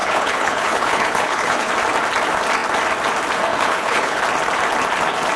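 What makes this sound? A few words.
applause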